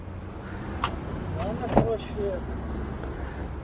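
Steady low outdoor rumble, like distant traffic, under faint voices, with two light clicks about one and two seconds in.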